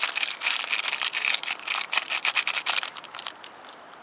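Seasoning sachet crinkling in rapid, scratchy crackles while the curry powder is shaken out of it. The crackling stops about three and a half seconds in, leaving a faint steady hiss.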